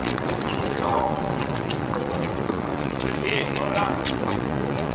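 Tennis balls being struck by racquets and bouncing on a hard court: a scatter of short, sharp pops, the loudest about two and a half seconds in, over a steady murmur of distant voices.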